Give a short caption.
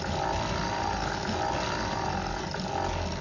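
Foster Victoria vintage circular sock machine being hand-cranked round, its needles and cams clattering in a steady rhythm as it knits the ribbed cuff of a sock.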